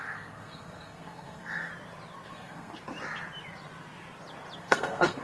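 Crows cawing, three caws about a second and a half apart, with small birds chirping faintly. A quick run of sharp knocks near the end is the loudest sound.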